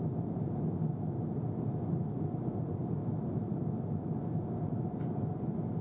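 Steady cabin noise of a JAL Airbus A350-900 in flight, heard from a window seat: airflow over the fuselage and its Rolls-Royce Trent XWB engines, mostly low-pitched. A couple of faint ticks come through, about half a second in and again about four and a half seconds in.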